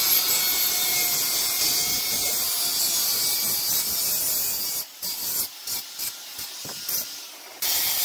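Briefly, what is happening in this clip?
Workshop metalworking noise in several edited pieces.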